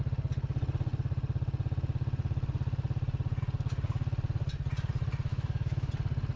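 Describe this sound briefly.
Motorcycle engine running steadily with a fast, even low pulse, with a few light clicks and rattles over it.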